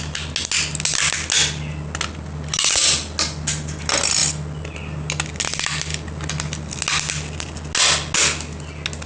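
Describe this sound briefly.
Black plastic case of a laptop battery pack being pried and cracked open with pliers: a series of sharp cracks and snaps at uneven intervals, with scraping and handling noise between them.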